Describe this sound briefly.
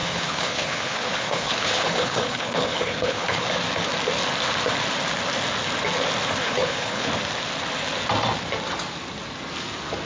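Korean fish cake and onion stir-frying in a pan, sizzling steadily as the sauce reduces, with frequent clicks and scrapes of the spatula against the pan.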